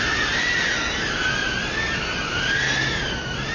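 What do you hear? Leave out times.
Furibee F36 micro quadcopter's brushed motors and tiny propellers whining, the pitch wavering up and down as the throttle and corrections change.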